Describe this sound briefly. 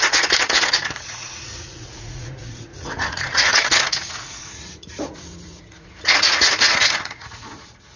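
Aerosol spray-paint can spraying paint onto a microwave oven's metal cavity floor.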